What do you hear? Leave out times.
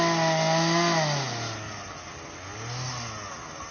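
Chainsaw running hard, its pitch dipping and climbing back again and again as it works through wood.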